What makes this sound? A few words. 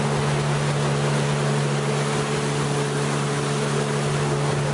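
jet ski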